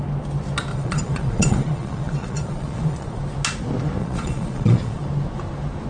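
A plastic EasiCap bottle security tag is slid over a glass bottle's neck and twisted to lock. It makes a string of sharp clicks and clinks against the glass, the loudest a knock about four and a half seconds in. A steady low hum runs underneath.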